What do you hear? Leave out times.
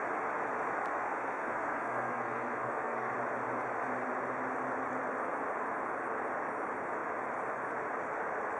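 Train or locomotive running steadily.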